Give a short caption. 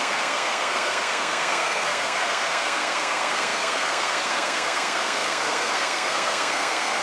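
Water pouring down terraced rock waterfalls into a lagoon: a steady rushing.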